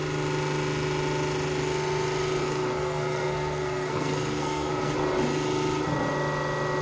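Bushing press machine running with a steady motor hum while a new rear axle bushing is pressed in; its tone shifts slightly about three and a half and five and a half seconds in.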